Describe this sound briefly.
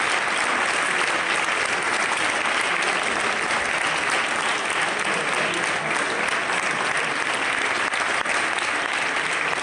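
Audience applauding steadily, dense clapping that holds at an even level without a break.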